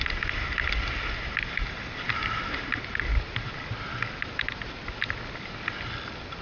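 Skis sliding and scraping over chopped-up snow, with wind rumbling on the microphone; both fade as the skier slows. Scattered sharp clicks and taps sound throughout.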